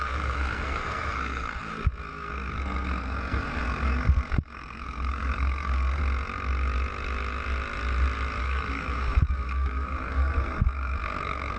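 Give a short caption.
Racing kart engine heard from onboard at speed, its pitch rising and falling as it runs around the oval, with a few brief drops in level. A heavy rumble of wind buffets the microphone underneath.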